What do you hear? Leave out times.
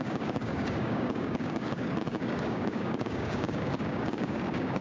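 Aerial fireworks display: a loud, continuous barrage of shell bursts and crackling, the bangs packed closely together without a pause.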